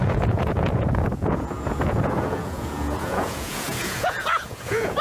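Wind on the microphone over a speedboat running fast across the water, then about three and a half seconds in a hissing rush of water as the bow dives under and a wave floods over the windshield onto the deck. Voices cry out in the last second.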